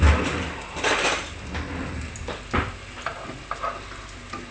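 Zucchini fritters sizzling in shallow oil in a nonstick frying pan, with metal utensils scraping and clicking against the pan as they are lifted and turned. A couple of louder scrapes come in the first second or so, then a few sharp clicks.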